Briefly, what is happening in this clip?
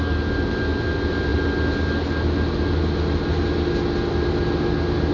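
Steady low mechanical rumble with a faint hum, like an engine or vehicle running, unchanging throughout.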